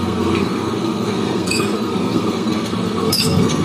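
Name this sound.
impact wrench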